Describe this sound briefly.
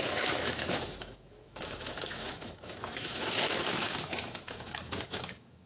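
Paper takeaway bags rustling and crinkling as they are opened and fried chicken pieces are tipped out onto a plate.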